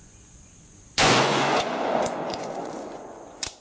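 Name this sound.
rifle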